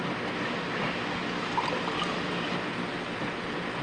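Juice pouring from a glass pitcher into a ceramic mug, a steady trickle of liquid.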